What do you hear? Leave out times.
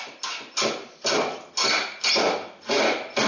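Hammer knocking on plastic shop vac parts.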